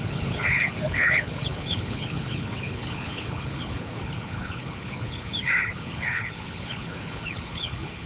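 Birds calling: two pairs of short, harsh calls, one about a second in and another around six seconds, with faint small chirps scattered throughout. Underneath is a low, steady background rumble.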